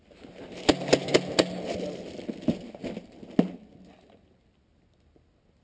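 KJWorks M9A1 CO2 gas-blowback airsoft pistol firing inside a concrete culvert shaft: four quick sharp shots about a second in, then two more spaced about a second apart, over a rushing noise that lasts about four seconds.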